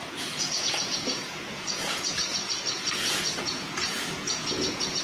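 Small birds chirping in quick runs of short, high notes, with a few soft slurps from a calf drinking water from a steel bowl.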